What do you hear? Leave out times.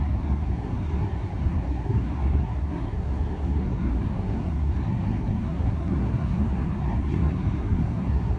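Volvo FH 500 truck driving along: its 13-litre inline-six diesel runs steadily under continuous tyre and road noise.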